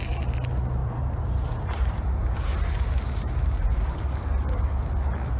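Wood fire crackling with scattered small pops, over a steady low rumble.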